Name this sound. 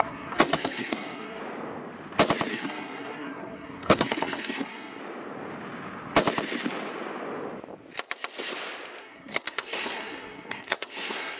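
machine gun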